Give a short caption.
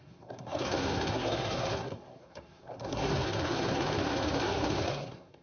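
Janome electric sewing machine stitching bias tape trim onto fabric.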